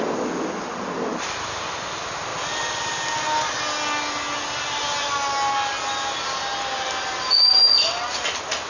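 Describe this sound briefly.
Small coreless electric motor spinning the glider's propeller.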